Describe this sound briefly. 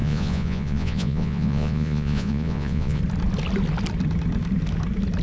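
Water slapping and gurgling against an inflatable boat's hull over a steady low rumble, with scattered short knocks and clicks.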